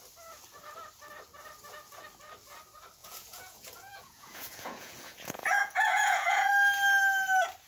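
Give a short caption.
A domestic rooster clucking in a quick run of short notes.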